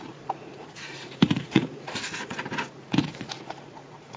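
Hands peeling Play-Doh off a plastic surprise egg and handling the egg: irregular soft scratches, rubbing and small plastic clicks.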